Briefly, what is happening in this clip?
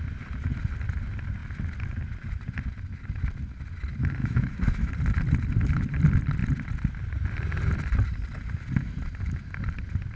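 Snowboard sliding down groomed piste, its base and edges hissing and scraping over the corduroy snow, with a low wind rumble on the camera microphone that swells and fades.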